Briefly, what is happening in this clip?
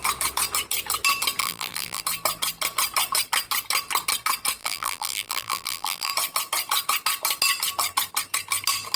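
An egg beaten in a ceramic bowl with a utensil.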